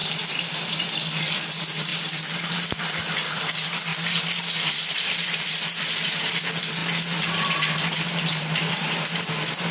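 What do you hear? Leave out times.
Eggs frying in hot oil on a flat iron tawa: a steady sizzle.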